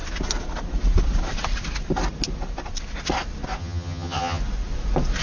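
Chalk marker drawing on a chalkboard wall: scattered faint taps and short scribbling strokes of the marker tip.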